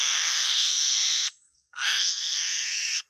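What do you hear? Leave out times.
A young bird of prey giving five loud, drawn-out screeching calls, the food-begging of a young raptor being hand-fed.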